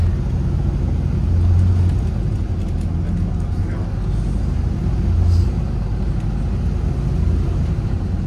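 Volvo B7RLE bus's six-cylinder diesel engine running on the move, heard from inside the passenger cabin: a steady low drone that swells into a deeper rumble four times.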